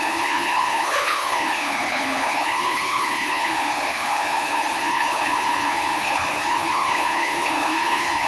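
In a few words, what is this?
drone motors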